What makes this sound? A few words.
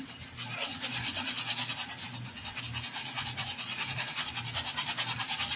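paintbrush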